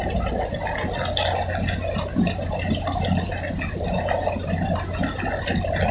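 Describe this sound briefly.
Steady low machinery hum of a large container ship moving past slowly, with a wavering mid-pitched wash of noise over it.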